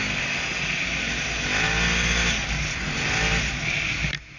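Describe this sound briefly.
ATV engine running under the rider along a trail.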